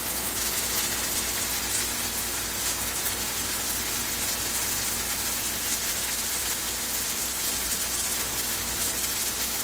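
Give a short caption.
An egg, tomato and olive omelette sizzling steadily in a frying pan: a fine crackle over a hiss, with a low hum underneath.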